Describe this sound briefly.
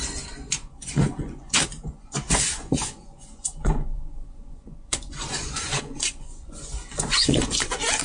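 A large cardboard box being opened and handled: irregular scrapes, rustles and knocks of cardboard.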